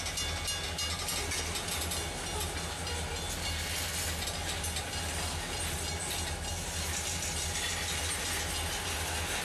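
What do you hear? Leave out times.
Freight train of tank cars and boxcars rolling past at steady speed: a continuous low rumble with steel wheels clicking over the rail joints.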